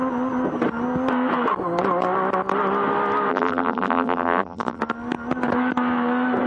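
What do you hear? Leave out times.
Yamaha YXZ1000R race side-by-side's three-cylinder engine running hard at high revs, heard from inside the cockpit.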